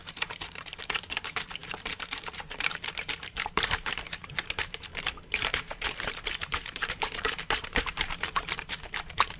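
Plastic water bottle shaken and handled right at the microphone: a dense run of quick, faint crackling clicks.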